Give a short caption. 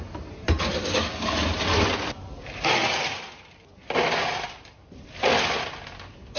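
Ice cubes from an ice machine's bin tipped load after load into a large stainless-steel bowl: a crunching clatter of ice on ice and metal.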